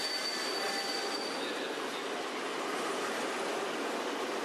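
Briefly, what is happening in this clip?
Freight train of flat wagons loaded with steel bars rolling past at speed: a steady, loud rumble of wheels on rail.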